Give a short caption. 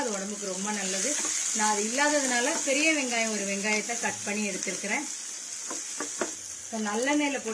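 Diced red onions sizzling in hot oil in a pan, a steady hiss that starts as they go in, with a person talking over it for most of the time.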